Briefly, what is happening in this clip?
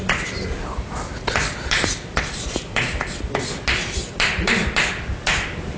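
Chalk on a blackboard while drawing.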